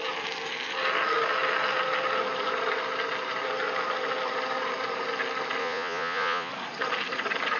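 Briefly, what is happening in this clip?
Small 12V electric water pump running steadily with a constant hum, while a jet from a pistol-grip spray nozzle hisses into a plastic bucket.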